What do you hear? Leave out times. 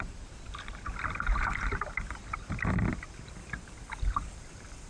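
Kayak paddle strokes.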